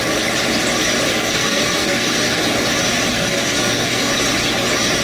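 Steady sound of water circulating in a reef aquarium, with a faint steady hum underneath.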